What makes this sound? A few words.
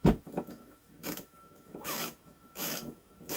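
ratchet wrench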